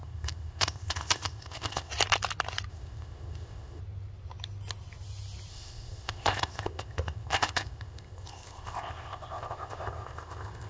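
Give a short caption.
Firewood being split by hand.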